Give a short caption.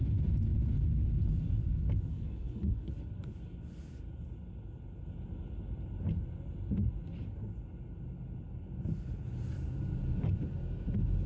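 Car cabin rumble and tyre noise on a wet road.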